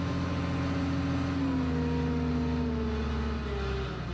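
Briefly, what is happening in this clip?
Heavy diesel engine of the tile-plowing machine running at steady high revs.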